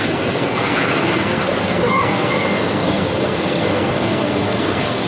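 Shopping mall atrium ambience: a steady wash of background noise with faint, indistinct distant voices and no distinct events.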